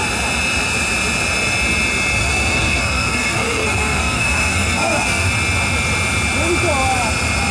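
Jet turbine of the Aftershock jet-powered fire truck running with a steady high whine, spooled up on the start line.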